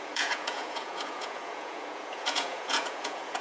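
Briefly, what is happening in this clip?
Scattered light clicks and taps of hand work on the wiring inside an open plastic boiler control box.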